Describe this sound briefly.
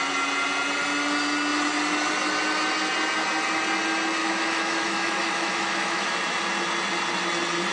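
Electric meat grinder motor running steadily with a whine.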